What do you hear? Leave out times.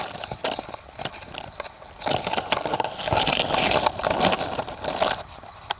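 Dry fallen leaves rustling and crackling in three loud stretches, each a dense patter of small crunches and clicks, with quieter gaps between.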